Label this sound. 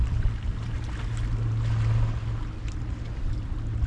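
wind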